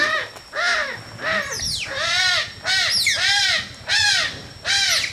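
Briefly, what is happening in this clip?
An animal calling over and over.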